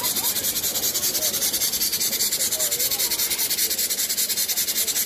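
Small live-steam model engine running fast, its exhaust steam making a rapid, even beat of hissing chuffs several times a second.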